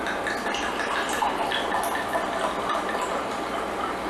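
Red wine being poured from a glass bottle into a wine glass: quiet, irregular trickling and small splashes as the glass fills.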